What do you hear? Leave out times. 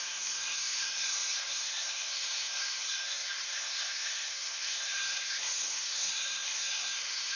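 Electric angle grinder fitted with a coarse grinding stone, running steadily as it grinds the edge of a granite countertop: a steady whine over the hiss of the stone on granite.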